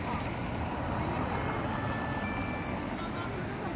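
Street traffic ambience: a steady rumble of cars and buses moving around a cobbled square.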